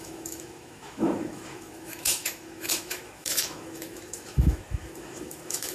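Raw shrimp being peeled and deveined by hand: a scattered series of sharp clicks and snaps from the shells and kitchen scissors, with a couple of low thumps about four and a half seconds in, over a faint steady hum.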